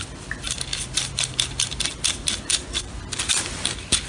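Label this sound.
pen mandrel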